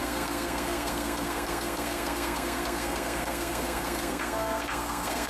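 Canon i560 inkjet printer working quietly as it prepares a nozzle check: a steady hum with faint regular ticking, about four to five a second, and a few small clicks midway.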